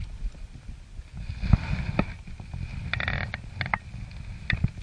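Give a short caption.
Muffled handling noise, low rumbling knocks and light water splashing as a small pike is lifted out of the lake by hand beside a float tube.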